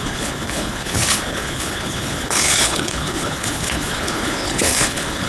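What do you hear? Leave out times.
Chopsticks tapping and scraping against a stainless steel tray while turning soft pieces of warabi mochi in kinako: about eight short, irregularly spaced clicks and scrapes over a steady background hiss.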